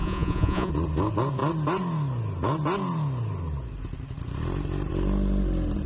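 Supercharged Kawasaki Ninja H2 inline-four running at idle through a titanium exhaust. It is blipped up and down about five times in quick succession between about a half and three seconds in, then settles back to a low idle.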